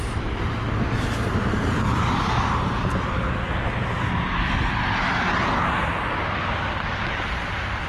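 Road traffic: a passing vehicle's engine and tyre noise, swelling through the middle and fading toward the end, over a low steady engine hum.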